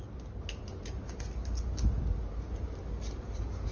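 Light, irregular clicks and rubbing from a Yihua 907A soldering iron handle and its cable being handled, over a low steady hum.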